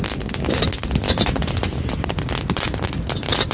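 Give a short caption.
Wood campfire crackling, with frequent sharp pops and snaps.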